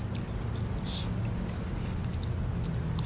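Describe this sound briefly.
A person chewing and eating fish, with soft mouth sounds and small clicks of chopsticks and a plastic spoon against a foam food box, and a few short hissing sounds.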